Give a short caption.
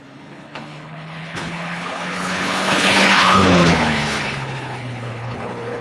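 Classic Mini's four-cylinder engine driven hard past at close range on wet tarmac, with tyre hiss.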